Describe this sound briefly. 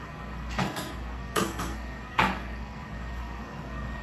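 Wire whisk knocking and scraping against a mixing bowl as cake batter is stirred: a few separate clacks.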